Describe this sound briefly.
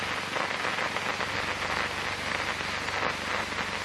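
Hiss and crackle of a worn old film soundtrack with a steady low hum.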